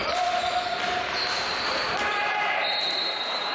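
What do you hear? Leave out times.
Indoor hockey match: players' sticks click against the ball and on the hall floor again and again, while players call out to one another, with the echo of a large sports hall.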